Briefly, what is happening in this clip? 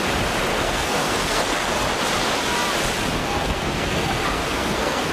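Steady wash of surf and choppy waves, with wind rumbling on the microphone.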